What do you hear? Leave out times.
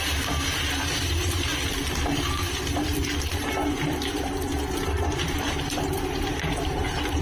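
Onion-tomato masala simmering in a nonstick pan while a plastic spatula stirs it, giving a handful of scrapes and taps against the pan at irregular moments. A steady faint hum runs underneath.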